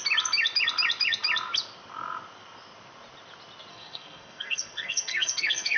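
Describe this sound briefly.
Northern cardinal singing.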